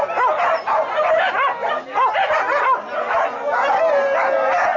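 A pack of boar-hunting dogs on leads, barking and yelping excitedly in many overlapping high-pitched calls.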